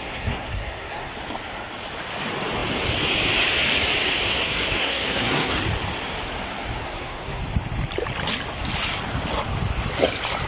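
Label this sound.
ocean waves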